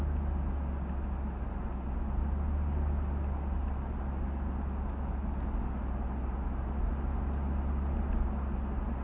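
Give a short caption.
Car driving on a road.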